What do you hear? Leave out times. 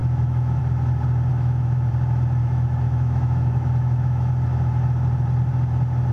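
Steady drone of a 1967 Cessna 172H's six-cylinder Continental O-300 engine and propeller in level flight, heard from inside the cockpit.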